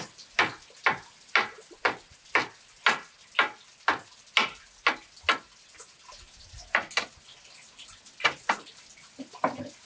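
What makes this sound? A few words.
hammer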